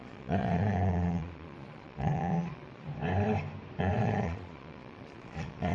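Labrador puppy growling through a bone held in its mouth: about five low growls in a row, with short pauses between. It is guarding the bone against being taken away.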